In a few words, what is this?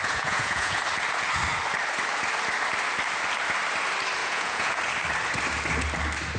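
applause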